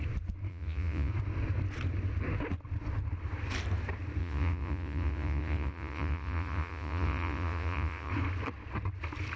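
Whitewater and water rushing past a surfboard-mounted camera as the surfer rides a breaking wave, a loud, steady rush with a deep rumble and scattered splashes.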